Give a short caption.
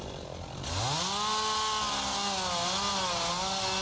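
Chainsaw cutting palm fronds.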